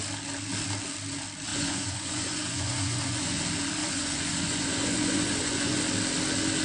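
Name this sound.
sewing machine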